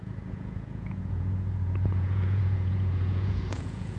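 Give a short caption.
A car going by.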